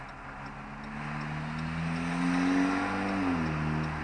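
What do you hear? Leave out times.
Car engine heard from inside the cabin, pulling away and rising in pitch and loudness.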